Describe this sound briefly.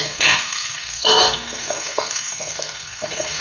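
Slotted metal spatula scraping and clacking against a metal wok in irregular repeated strokes as sliced red onion and garlic are stir-fried in oil, with a steady sizzle underneath. The onion and garlic are being fried until wilted.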